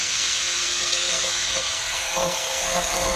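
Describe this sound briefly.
Angle grinder cutting through an enduro motorcycle's front fender, running steadily.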